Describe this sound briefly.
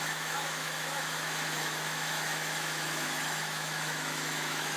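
Small pull-started gasoline engine, the starting motor for a foghorn compressor's diesel engine, catching at once on the rope pull and running very loud.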